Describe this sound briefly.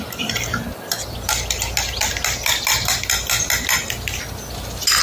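A metal fork beating eggs in a ceramic dish: spells of rapid clicking as the tines strike the dish, with single sharp clinks between.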